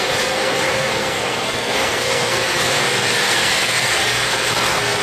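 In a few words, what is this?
garage door opener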